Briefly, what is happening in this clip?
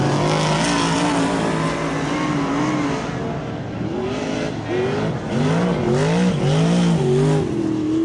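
Superstock race car engines running hard on a speedway oval, pitch wavering as the cars race close together.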